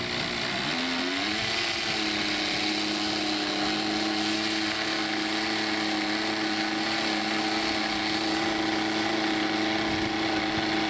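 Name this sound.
model aircraft engine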